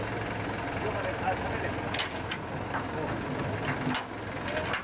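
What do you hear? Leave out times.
Several people talking at once, with no clear words, over a steady low engine idle. Scattered light clicks and knocks run through it.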